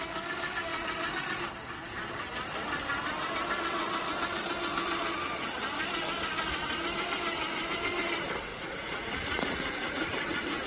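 Electric motor and geartrain of an RC4WD Trail Finder 2 scale crawler whining as it crawls over rock, the pitch wavering up and down with the throttle.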